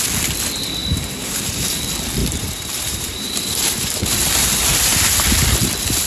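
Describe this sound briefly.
Plastic trash bags rustling and crinkling as gloved hands dig through them, with low rumbling and scattered clicks from handling.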